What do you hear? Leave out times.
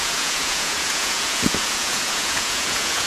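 Steady rushing of a mountain stream in a valley, an even hiss of water. A few sharp knocks break through it.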